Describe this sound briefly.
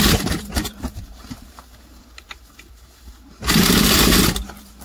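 Industrial sewing machine stitching through folded knit fabric in two short runs.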